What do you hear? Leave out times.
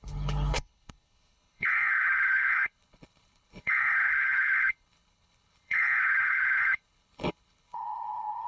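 NOAA Weather Radio EAS tones.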